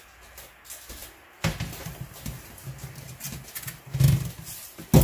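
Live catfish flopping in a plastic colander and being tipped into a stainless steel sink: a few heavy wet thuds and knocks, the loudest near the end as they land.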